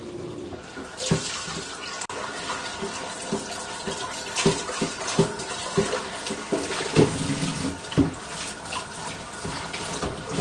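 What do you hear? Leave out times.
Washing up at a kitchen sink: dishes and pans clattering and knocking under a running tap.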